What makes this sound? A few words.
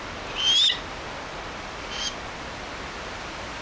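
bird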